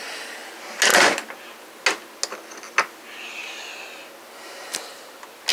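A glass-paned wooden door shut with a thud about half a second in, followed by several sharp clicks of its knob and latch.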